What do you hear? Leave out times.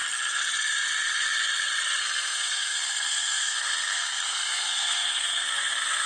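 Demolition derby pickup trucks' engines running hard across the arena, a steady harsh high-pitched din.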